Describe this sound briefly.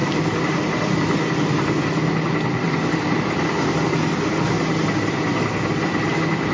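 Planetary-motion jacketed cooking kettle running, its stirring motor and gearbox giving a steady machine drone with a low hum and a thin steady whine as the stirring arm churns thick curry.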